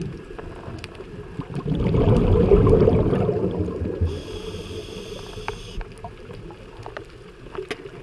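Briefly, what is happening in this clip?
Scuba diver breathing through a regulator, heard underwater.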